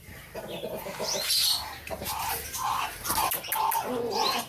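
Birds calling with repeated short cooing and chirping notes. In the last two seconds come several sharp taps and wing flutters as a black francolin is handled.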